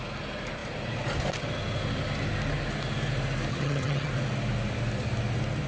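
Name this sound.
motor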